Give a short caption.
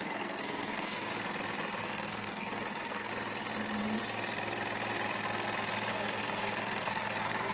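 Toy live-steam stationary engine running steadily, its flywheel spinning.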